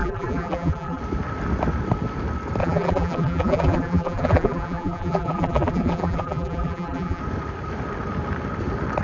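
E-bike riding over a gravel road: tyres crunching with scattered clicks and rattles, wind buffeting the microphone, and a steady high whine.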